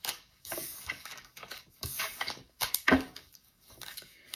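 A deck of tarot cards being shuffled by hand: a string of quick papery riffles and light taps of the cards, with one louder knock about three seconds in.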